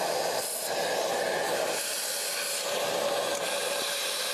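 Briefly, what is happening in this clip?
Shop vac running with a steady whine and rushing air as its hose nozzle sucks residual coffee beans and grounds out of a coffee grinder's burr chamber and doser.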